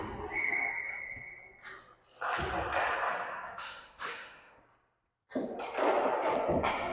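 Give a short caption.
Dull thumps and knocks, in three separate bursts.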